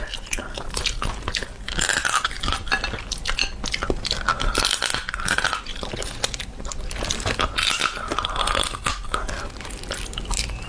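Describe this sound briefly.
Cooked mantis shrimp shell being cracked and peeled by hand, mixed with crunching and chewing of the meat.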